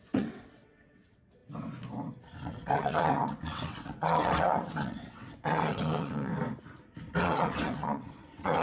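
Dogs growling in play during a tug-of-war over a rubber toy, mostly from the American Bully puppy. After a short knock at the start and a quiet couple of seconds, the growls come in a run of rough bouts about a second long, one after another.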